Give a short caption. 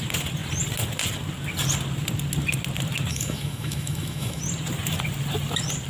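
Thin dry wooden sticks being handled and pushed into the ground to build a small skewer rack: scattered light clicks and rustles.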